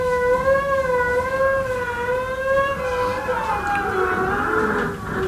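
Free-improvising acoustic ensemble: one long held note that slowly wavers in pitch, joined about two and a half seconds in by a second, lower sliding tone and a breathy hiss.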